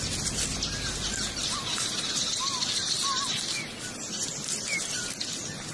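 Bush ambience of birds calling: many short chirps and whistled notes, with a few repeated arched whistles in the middle, over a steady high hiss.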